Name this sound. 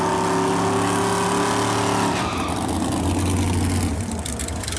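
car engine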